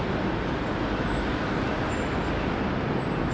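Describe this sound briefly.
Steady road traffic noise: a constant low rumble and hiss with no separate events standing out.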